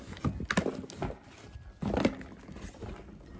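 Utility knife slitting clear packing tape on a cardboard box, then the cardboard flaps being pried open by hand: irregular scraping, crackling and rustling, with a louder scrape about one and a half seconds in.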